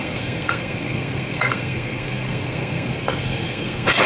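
Metal-on-metal clicks of a Yamaha RX135 aluminium crankcase half being handled over its mating half on the studs: a few single light ticks, then a louder short clatter near the end as the case is shifted.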